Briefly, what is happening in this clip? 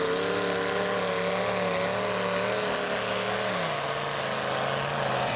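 Engines of lifted, home-built mud trucks running hard through a mud pit, their pitch rising and falling with throttle and wheel spin.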